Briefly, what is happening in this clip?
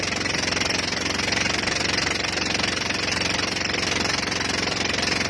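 Motorboat engine running steadily at speed while towing a banana boat, over a constant rush of water and wind.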